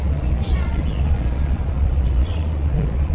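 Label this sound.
bird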